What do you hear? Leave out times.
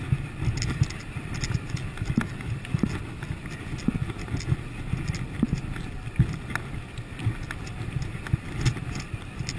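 Mountain bike rolling over a bumpy forest dirt trail: a steady low rumble of tyres on dirt, with scattered knocks and rattles from the bike over bumps.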